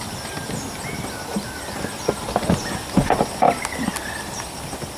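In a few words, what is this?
insects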